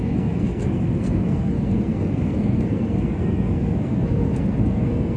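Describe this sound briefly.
Steady roar inside a jet airliner cabin on approach to landing: engine and airflow noise through the fuselage, with a faint steady hum.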